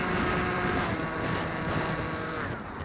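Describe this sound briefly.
Motor and propeller of a radio-controlled aircraft whining at a steady pitch under power, with wind rushing over the onboard microphone.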